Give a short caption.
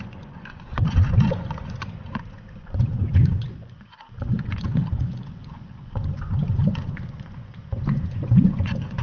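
Muffled sound picked up by a GoPro in its underwater housing at about 60 m.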